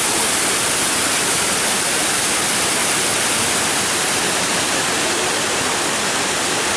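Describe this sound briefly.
Waterfall cascading over rock ledges into a pool: a steady, unbroken rush of falling water.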